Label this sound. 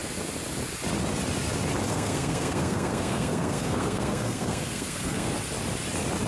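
pressure washer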